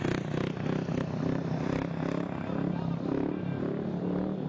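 500cc speedway motorcycle, a single-cylinder methanol-fuelled engine, running at low revs with its pitch rising and falling.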